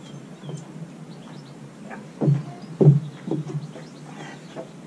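A few sharp knocks and clicks, the loudest about three seconds in, as a road bike clamped in a turbo trainer is handled and mounted. Small birds chirp faintly in the first second.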